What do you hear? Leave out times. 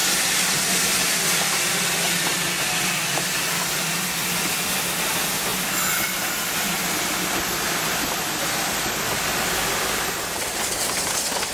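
Steam-hauled train running along the rails: a steady rushing noise with wheel clatter over the rail joints.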